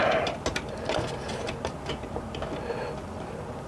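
MSI GeForce graphics card being lined up and pushed back into a motherboard's PCIe slot: a brief scrape at the start, then a few faint clicks and taps as it is worked into place.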